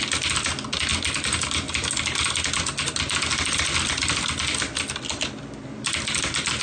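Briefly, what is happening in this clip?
Fast typing on a Filco Majestouch Convertible 2 mechanical keyboard with clicky Cherry MX Blue switches: a dense run of key clicks broken by a few short pauses.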